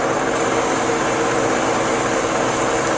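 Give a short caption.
Metal lathe running, its chuck spinning a large round steel workpiece.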